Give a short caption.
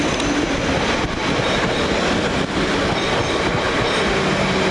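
Two coupled South Western Railway Class 458 electric multiple units running slowly along the platform, a steady noise of wheels on rail and running gear with faint whining tones above it.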